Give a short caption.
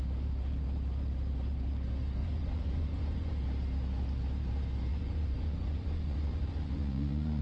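Caterham 620R's supercharged four-cylinder engine running at low revs as the open car rolls slowly, with a deep steady rumble.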